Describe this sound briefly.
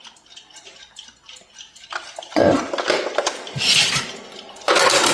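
Handling a hard plastic clock case.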